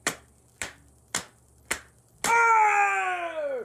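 Five sharp clicks evenly spaced about two a second, then a loud, drawn-out cry from a man's voice that slides down in pitch for over a second.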